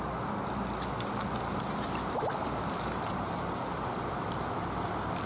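Small waves lapping and trickling against a rocky shore, a steady low wash of water. A pair of faint, short squeaks comes about two seconds in.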